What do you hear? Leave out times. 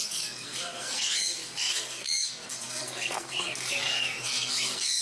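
A flock of caged budgerigars chattering without pause.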